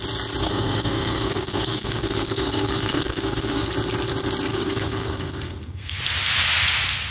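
Turkey bacon sizzling and crackling in a frying pan, a steady crackle that stops about five and a half seconds in and gives way to a softer, smoother hiss.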